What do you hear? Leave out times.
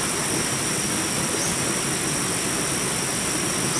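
A chorus of insects in the fields keeps up a continuous high-pitched trill.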